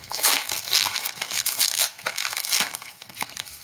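A foil trading-card pack being torn open and crinkled by hand, in a series of quick rips that thin out near the end.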